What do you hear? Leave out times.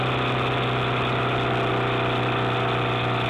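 Motorcycle engine running at steady low revs, heard close from on board while rolling slowly.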